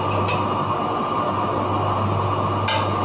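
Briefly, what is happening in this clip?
A steady low machinery hum.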